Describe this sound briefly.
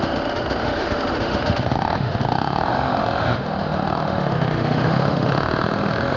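Dirt bike engines running on a trail ride.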